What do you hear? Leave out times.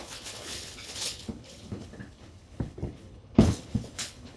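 Irregular short knocks and thumps, a handful of them.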